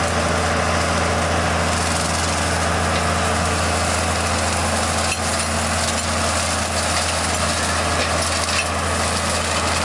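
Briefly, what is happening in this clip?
Tractor engine running steadily under load, driving a Seppi forestry mulcher whose spinning rotor shreds scrub and small trees, with scattered cracks and snaps of wood being chewed up.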